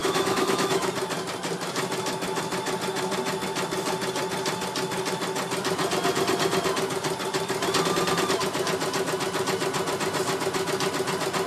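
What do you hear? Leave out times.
CNY E900 computerized embroidery machine stitching, its needle working in a fast, steady rhythm while the hoop carriage moves the fabric. The motor eases off briefly a few times and picks up again.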